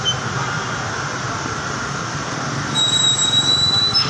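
Steady city street traffic noise, with a thin high-pitched squeal that comes in about three seconds in and lasts about a second.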